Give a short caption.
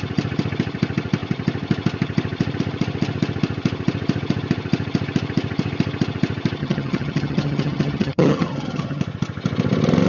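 A Fuji Rabbit S301 scooter's 125 cc forced-air-cooled two-stroke engine idling with an even, steady beat.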